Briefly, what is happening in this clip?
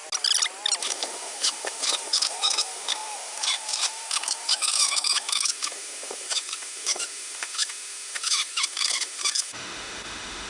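Sped-up audio of lamb being worked onto a rotisserie spit by hand.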